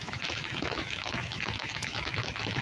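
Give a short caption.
Light rain pattering, many drops ticking irregularly close by over a soft, even hiss.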